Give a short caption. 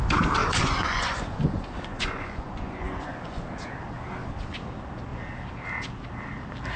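Combat lightsaber blades, hard polycarbonate tubes, clacking together as two fencers exchange blows.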